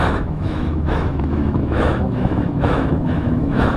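Rider panting hard inside a motorcycle helmet, quick even breaths about two a second: out of breath just after a crash.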